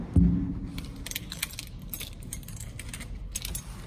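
A door shuts with a thump about half a second in, then a bunch of keys jangles in a run of small metallic clinks for about two and a half seconds.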